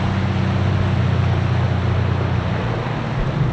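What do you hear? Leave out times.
An off-road 4x4's engine running under load.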